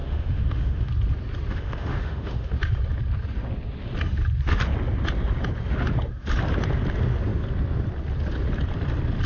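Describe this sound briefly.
Wind buffeting the microphone of a mountain bike's camera while riding a dirt singletrack, with the tyres rolling over dirt and leaves. Frequent clicks and knocks as the bike rattles over bumps.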